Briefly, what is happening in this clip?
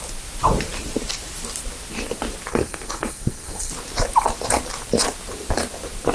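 Close-miked eating: biting and chewing of cream-filled pastries and cupcakes, with irregular crisp crunches and small mouth clicks.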